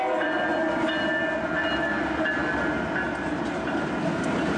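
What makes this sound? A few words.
freight train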